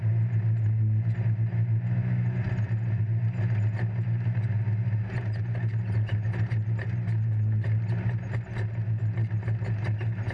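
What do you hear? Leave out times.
Off-road race vehicle's engine running hard in a steady drone, heard from inside the caged cab. Constant rattling and knocking come from the chassis as it bounces over rough dirt.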